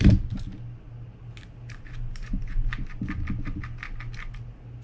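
A single knock about a quarter second in, then a run of light clicks, four or five a second, as a small precision screwdriver turns a screw out of the body of a Daiwa BG90 spinning reel.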